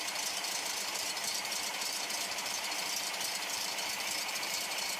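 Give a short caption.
Volkswagen Bay Window bus's air-cooled flat-four engine idling steadily, with a fast, even mechanical clatter.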